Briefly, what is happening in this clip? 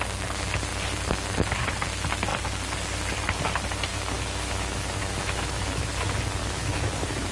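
Horses galloping on an early sound-film soundtrack thick with steady hiss.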